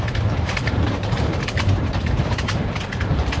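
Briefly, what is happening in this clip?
Mountain bike riding a dirt trail.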